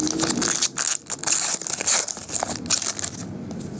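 Foil wrapper of a trading-card pack crinkling as it is torn open by hand, a couple of seconds of broken crinkling, followed by quieter handling of the cards.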